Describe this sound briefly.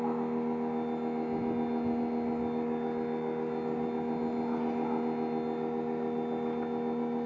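Electric pressure washer switching on and running with a steady, even hum.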